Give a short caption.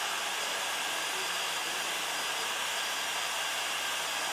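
Weldy EX2 handheld plastic extrusion welder running steadily as it lays a bead on plastic sheet: the even blowing of its hot-air blower with a steady high whine.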